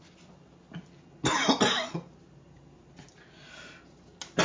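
A man coughing from the burn of ghost-pepper-hot food: a short fit of several quick coughs about one and a half seconds in, and another coughing burst near the end.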